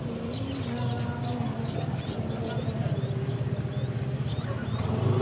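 Birds chirping in short, repeated high notes, over a steady low hum and faint held droning tones in the background.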